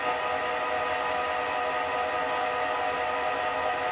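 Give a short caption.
CNC lathe turning a workpiece, its spindle running and the tool in the cut, giving a steady whine made of several held tones over a hiss of cutting noise.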